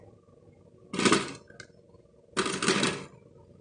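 Peeled cassava pieces being set into the metal inner pot of a rice cooker: two short bursts of clatter and scraping, about a second and a half apart.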